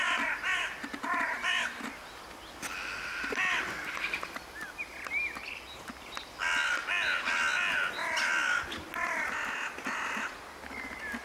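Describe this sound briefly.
Crow-family birds calling again and again with harsh caws and chatter, mixed with some higher chirps.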